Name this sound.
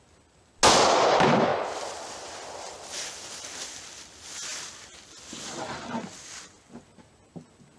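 pistol shot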